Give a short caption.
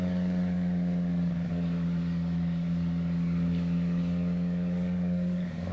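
Datsun Fairlady roadster's R16 four-cylinder engine pulling at a steady, nearly constant pitch under way.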